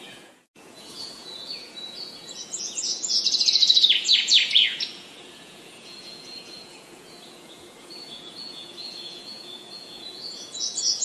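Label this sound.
songbird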